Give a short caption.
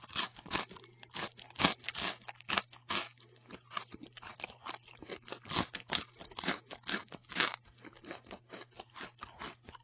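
Thin clear plastic packaging crinkling and crackling in quick irregular bursts as a cat noses and nibbles at a chocolate box's plastic tray and cellophane wrapper.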